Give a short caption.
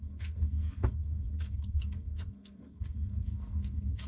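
Plastic-gloved hands kneading soft, well-ground date paste in a bowl: irregular sticky squelches and small crinkles of the glove.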